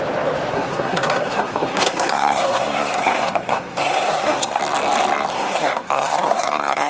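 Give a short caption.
Motorised coconut-processing machine running, scraping and grinding at a coconut with a steady grating sound.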